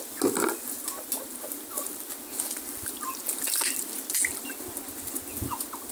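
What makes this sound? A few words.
pouring water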